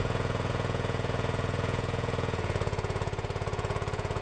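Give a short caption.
Homemade minitractor's small engine running steadily.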